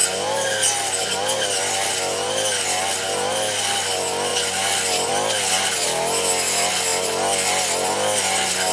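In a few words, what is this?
brush cutter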